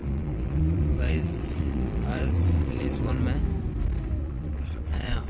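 Steady low engine and road rumble heard from inside a moving shuttle bus, with short snatches of people's voices over it.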